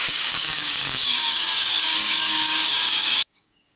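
Angle grinder with a thin cutting disc cutting steel bar stock, a steady high grinding hiss that cuts off suddenly about three and a half seconds in. A short knock follows near the end.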